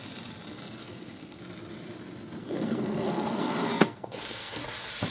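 Adhesive pull-tab tape peeled in one long steady strip along the seam of a cardboard iMac box, then louder cardboard rubbing and scraping as the box is opened, with a sharp knock about three and a half seconds in.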